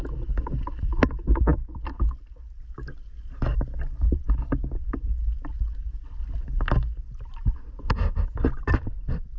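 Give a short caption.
Water splashing and sloshing in irregular bursts over a steady low rumble.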